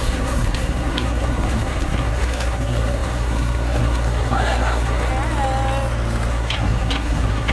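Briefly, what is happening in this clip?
Van engine and tyre noise heard from inside the cab, a steady low rumble while driving over a rough dirt road, with a few knocks from the bumps.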